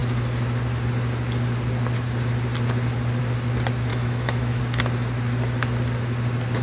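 A sheet of folded paper handled and held up, giving scattered short crinkles and clicks, over a steady low hum.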